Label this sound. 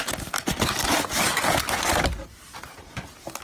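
plastic wrapping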